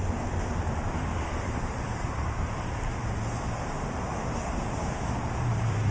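Steady rain and wind noise over a low vehicle hum that grows louder near the end.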